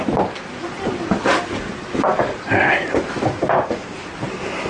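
Footsteps and scrambling over the rocky floor of a limestone cave: scattered knocks, scuffs and a few sharp clacks, about four of them standing out over the few seconds.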